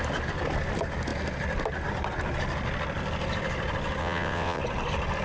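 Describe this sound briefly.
Steady low rumble of wind and water around a small boat at sea, with a few short sharp clicks and knocks as a small fish is reeled up and swung aboard onto the deck.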